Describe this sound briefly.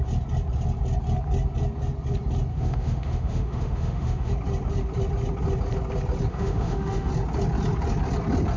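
Dodge Ram 3500 pickup's engine idling steadily with an even, rapid ticking.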